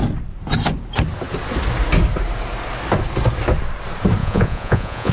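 Someone moving about inside a pickup truck's tall camper shell: irregular knocks and clunks against the shell and truck bed, with a short squeak and clicks about a second in.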